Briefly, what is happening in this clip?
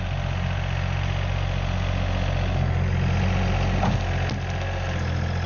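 John Deere tractor engine running at a steady speed, a deep, even drone.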